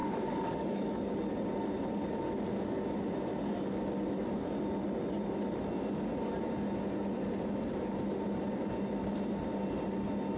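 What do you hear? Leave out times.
An Airbus A321neo's Pratt & Whitney PW1100G geared turbofans running at takeoff thrust during the takeoff roll, heard inside the cabin beside the engine: a loud, steady sound with two constant humming tones.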